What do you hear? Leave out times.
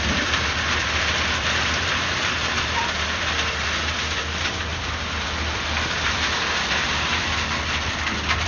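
Gravel pouring and sliding out of the raised tipper body of a Scania tridem hook-lift truck, a steady rushing hiss, over the low steady hum of the truck's diesel engine.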